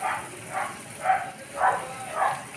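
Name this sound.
dog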